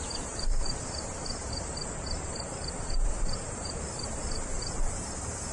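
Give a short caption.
Insects chirping in a steady, evenly pulsing high trill over a high hiss, with a few loud low thumps scattered through.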